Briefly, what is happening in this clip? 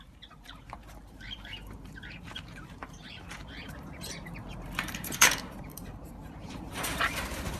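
Captive fowl clucking in quick runs of pitched calls.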